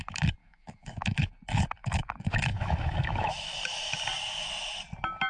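Metal hand tools, a screwdriver and a crevice bar, scraping and knocking against bedrock underwater in a run of sharp irregular clicks. About three and a half seconds in, a steady hiss takes over for about a second and a half. A few quick metallic clinks follow near the end.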